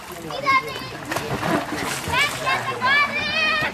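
Water splashing in an inflatable paddling pool as children play in it, with several short, high-pitched children's shouts.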